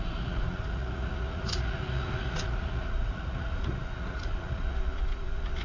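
Cockpit noise of a Beechcraft Premier 1A rolling out after landing: its twin Williams FJ44 turbofans at low power give a steady whine over a low rumble. A handful of sharp clicks come and go along the way.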